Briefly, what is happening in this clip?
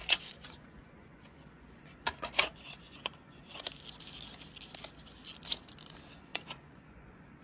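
Hands handling a fold-out DVD box set case with clear plastic disc trays.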